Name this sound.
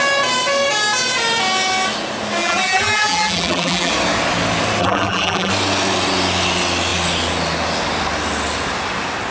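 bus horn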